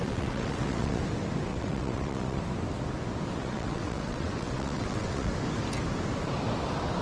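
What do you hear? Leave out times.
Surf breaking and washing up a sandy beach, a steady rush with wind on the microphone.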